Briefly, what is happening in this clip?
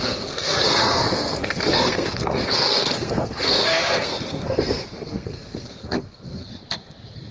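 Hosim 2845 brushless 1:16-scale RC truck on paddle tyres driving over gravel: the electric motor's high whine rises and falls with the throttle over the rough noise of the tyres on the stones.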